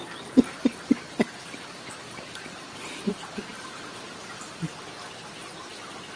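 Ragdoll kittens batting and bumping a cardboard play tube: a quick run of four sharp thumps a little past half a second in, then a few softer scattered knocks.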